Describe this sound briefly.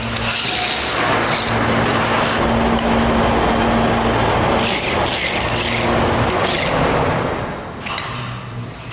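Cordless electric ratchet running in short bursts.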